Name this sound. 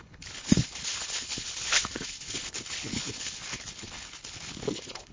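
aluminium foil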